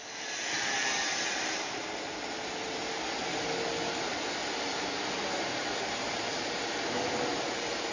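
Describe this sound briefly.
Steady loud machinery noise of a metal fabrication workshop.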